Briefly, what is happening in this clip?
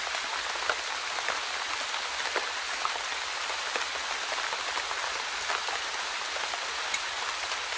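Steady rain falling: an even hiss dotted with many small, sharp drop ticks.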